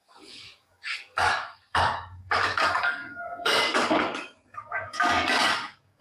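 Stainless-steel kitchen bowls and containers clinking and clattering as they are handled and set down on a stone counter: a string of sharp knocks, some with a brief metallic ring.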